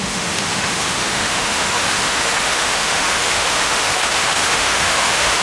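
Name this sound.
rain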